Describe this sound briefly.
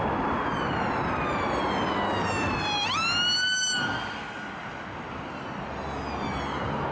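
Police siren wailing over steady road traffic on a wet road.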